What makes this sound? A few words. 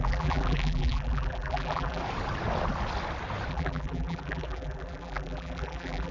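wind and water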